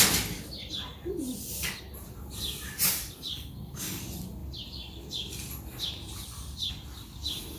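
A small bird chirping over and over, short falling chirps roughly twice a second, with a couple of brief rustling noises about half a second in and midway.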